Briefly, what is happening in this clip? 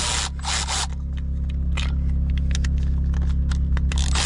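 Hands handling tools and parts.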